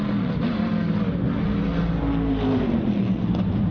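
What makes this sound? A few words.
race car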